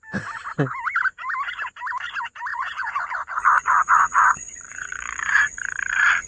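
A green pigeon (punai) call imitated by mouth: a run of warbling, looping whistles that turn breathier and hissier in the last few seconds before stopping shortly before the end. A thin, steady high whine joins about halfway through.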